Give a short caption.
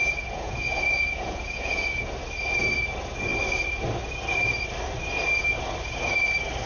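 Steam locomotive working slowly.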